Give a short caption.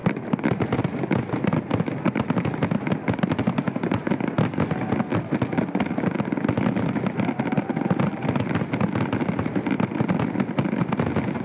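Aerial fireworks in a continuous barrage: shell bursts and crackle overlap with no gap between them.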